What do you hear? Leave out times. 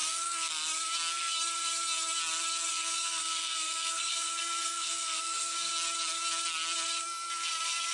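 Old Dremel 370 rotary tool running at a steady high whine while its ball-shaped burr grinds into a pine knot.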